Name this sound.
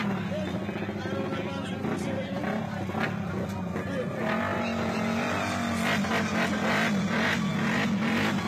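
motorcycle engine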